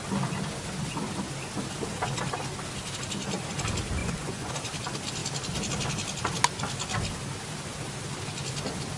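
Goldfinch and bullfinches pecking sunflower seeds in a plastic feeder tray: faint scratchy clicks and ticks of beaks on seed husks and seeds shifting, with a sharper click a little past the middle and another near the end.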